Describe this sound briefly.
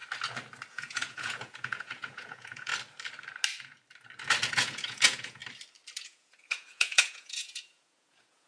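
Hard plastic parts of a DX X Train Thunder robot toy clicking and clacking as they are handled, pulled apart and snapped together.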